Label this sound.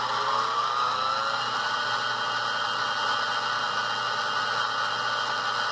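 milling machine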